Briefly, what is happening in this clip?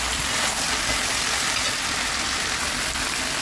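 Beef, onion and cherry tomatoes sizzling as they fry in a non-stick pan, with a slotted spatula stirring and scraping through them in many small clicks.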